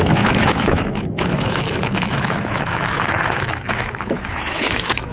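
Thin plastic bag crinkling and rustling while being handled around a boxed camera, a run of many small crackles.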